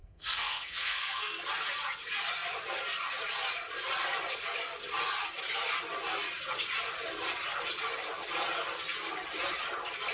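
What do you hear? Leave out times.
Streams of milk squirting into a steel bucket partly filled with milk as a water buffalo is milked by hand: a steady hiss made of quick, rhythmic squirts.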